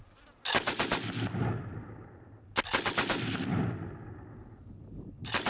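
Automatic firearm firing three short bursts, each of several rapid shots, with echo trailing off after each burst.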